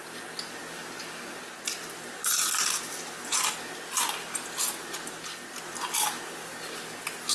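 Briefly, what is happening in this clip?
Close-up biting and chewing of crispy Popeyes fried chicken: a dense run of sharp, crisp crunches and crackles of the breading.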